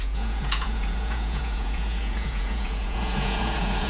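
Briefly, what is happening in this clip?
Steady radio static hiss from a portable DVD boombox's FM receiver while its knob is turned and no station is tuned in.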